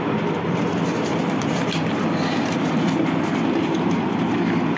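Steady low background hum with a few faint ticks and soft handling sounds as a small folded-paper pencil holder is handled in the hands.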